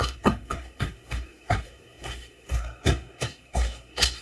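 Spatula stirring a sticky crumb mixture of pecans, brown sugar and melted butter in a mixing bowl: faint, short knocks and scrapes at an uneven pace, two or three a second.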